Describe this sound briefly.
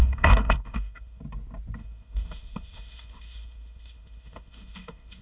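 Cardboard monitor box and its packing being handled.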